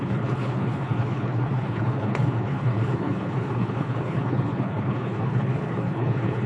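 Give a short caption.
Metal kitchen tongs clinking now and then against oyster shells and a wire cooling rack, a handful of light clicks spread out over a steady low hum from the griddle's gas burners running on high.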